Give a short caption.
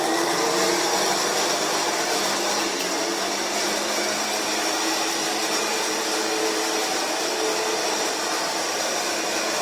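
Warrior Samurai S9500 HS high-speed electric winch running with no load, its motor and gear train paying out the rope quickly.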